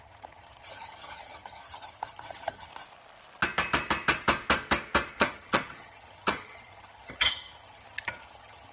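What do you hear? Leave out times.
Metal utensil clinking against a skillet: a few clicks.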